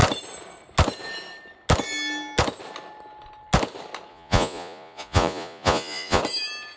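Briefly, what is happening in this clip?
CMMG Banshee carbine in 45 ACP fired unsuppressed through a linear compensator.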